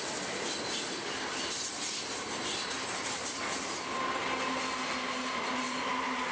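Loaded hopper cars of a freight train rolling past on jointed track, wheels squealing and rail noise steady. About halfway through, a Norfolk Southern diesel locomotive coupled to the hoppers passes, and a steady engine hum joins the rolling noise alongside a higher squealing tone.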